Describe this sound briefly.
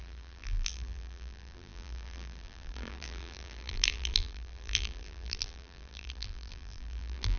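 Plastic Lego pieces clicking and clattering as they are picked out and pressed together, in scattered irregular clicks.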